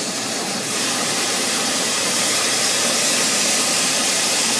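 Kitchen faucet running into a plastic bottle, water filling it over formula powder: a steady rush of water that gets a little louder about a second in.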